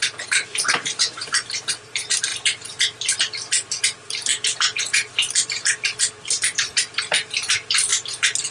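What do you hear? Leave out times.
Typing on a computer keyboard.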